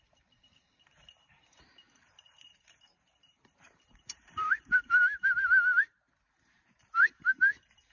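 A person whistling to call a hunting dog: one long warbling whistle, then three short rising whistle notes a second later.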